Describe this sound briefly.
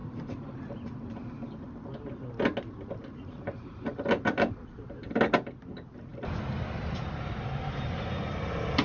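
Irregular sharp plastic clicks and knocks as the plastic interior trim panel of a hatchback's rear liftgate is pried and pulled off its retaining clips.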